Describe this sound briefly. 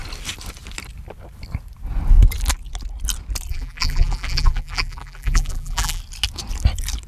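Close-miked eating sounds: bites into a soft chicken burger and a large smoked sausage, with steady wet chewing and crackling mouth noises and several loud bites along the way.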